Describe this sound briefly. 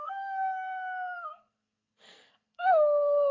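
A puppy howling: about eight drawn-out howls, each sliding down in pitch, with short gaps between them.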